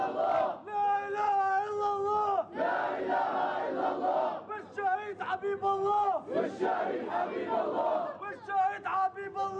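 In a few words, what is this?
crowd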